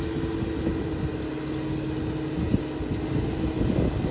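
Winch on a mud-stuck Mitsubishi Pajero hauling the SUV forward out of the mud. There is a steady whine over a low hum, and the whine stops a little before the end.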